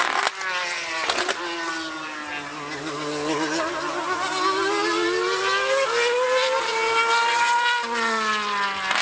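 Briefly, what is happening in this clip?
2013 Mercedes Formula 1 car's 2.4-litre V8 screaming at high revs as it laps. Its pitch drops and climbs again as it slows for corners and accelerates out, with a few sharp cracks along the way.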